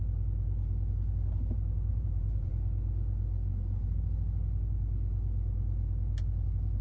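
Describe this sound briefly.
A steady low motor-like hum throughout.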